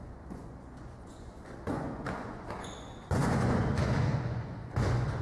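Volleyball spike: quick approach footsteps, then a loud smack of hand on ball a little past halfway, followed by the ball bouncing twice, each hit echoing off the gym walls.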